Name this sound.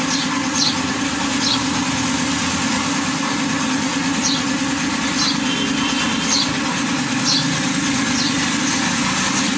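chick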